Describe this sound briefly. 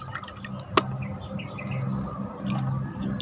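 Fermented rice-water liquid dripping and trickling from a spoon and bottle into the water of a galvanized metal watering can.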